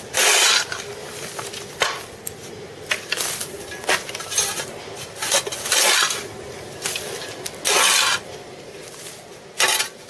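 Shovel scraping and knocking on asphalt covered in wood chips: about a dozen irregular strokes, some longer scrapes and some short, sharp metallic clinks.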